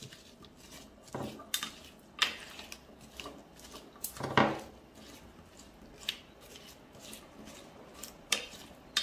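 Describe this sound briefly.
Plastic slotted spatula tossing diced raw potatoes in a ceramic baking dish: irregular scrapes and clacks of spatula and potato cubes against the dish.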